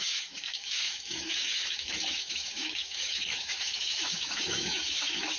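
Water spraying steadily from a hose onto the wet concrete floor of a pig pen, with a pig grunting a few times.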